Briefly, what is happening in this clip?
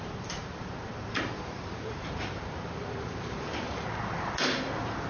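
Metal tools being handled at a bench vise: clinks, clicks and rattles as steel clamps and locking pliers are taken off and fitted onto a stacked steel billet.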